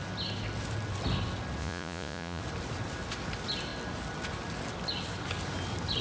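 Footsteps on a sidewalk, with a small bird giving short, high, downward chirps every second or so over a low steady rumble. A single sharp knock about a second in.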